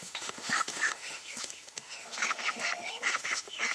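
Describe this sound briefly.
A backyard flock of chickens and ducks calling together: a busy mix of short clucks and quacks.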